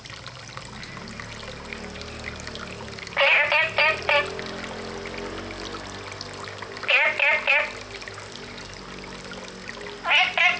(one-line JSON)
{"title": "Green House Hostel, Puli Township - Frogs chirping", "date": "2015-04-28 22:17:00", "description": "Frogs chirping\nZoom H2n MS+XY", "latitude": "23.94", "longitude": "120.92", "altitude": "495", "timezone": "Asia/Taipei"}